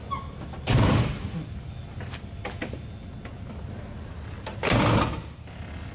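Car door of a 1955 Chevrolet Bel Air being shut: two solid thumps about four seconds apart, each with a short ring-out.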